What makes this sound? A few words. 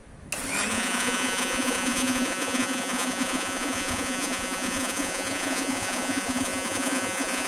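mixer grinder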